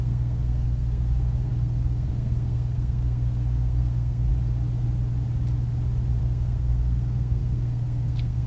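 Steady low hum, unchanging throughout, with one faint brief click near the end.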